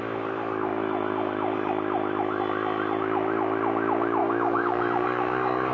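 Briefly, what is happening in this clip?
Ambulance siren on a fast, repeating yelp throughout.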